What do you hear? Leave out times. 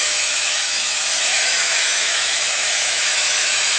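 Handheld 5-in-1 hot air brush with a round bristle brush attachment, its fan blowing. It switches on abruptly and runs as a steady rush of air with a faint hum.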